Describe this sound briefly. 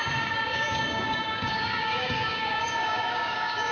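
Women's basketball game in a sports hall: a ball bouncing on the court while players shout and call to each other, the sound echoing in the hall.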